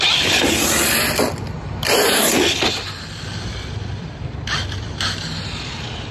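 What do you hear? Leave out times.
Brushless-motor Traxxas TRX-4 RC truck being driven in short throttle bursts on pavement.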